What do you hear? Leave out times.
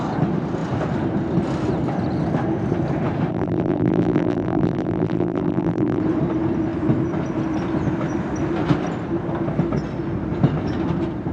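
A steam-hauled freight train reversing slowly: its wagons' wheels clicking and clattering over the rail joints.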